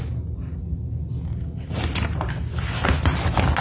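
Paperback picture book being handled and its pages turned: a run of short papery rustles and clicks, densest in the second half, over a steady low hum.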